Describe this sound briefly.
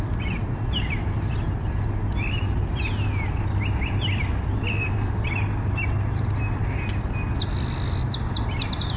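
Small birds chirping repeatedly with short, downward-sweeping calls over a steady low rumble.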